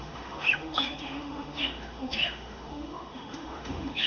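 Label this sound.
budgerigar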